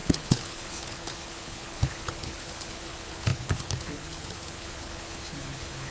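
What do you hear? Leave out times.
Typing on a computer keyboard in two bursts of quick keystrokes.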